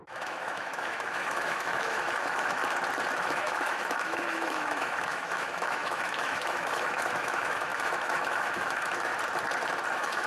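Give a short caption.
Many people applauding together in a large hall.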